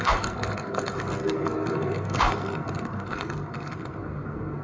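Small metal keychains being handled and set down: two sharp knocks about two seconds apart, with lighter clicks and rattles of the keyrings and charms between them.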